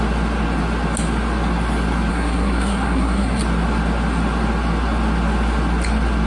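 Steady low hum of indoor background noise, with a few faint, short clicks.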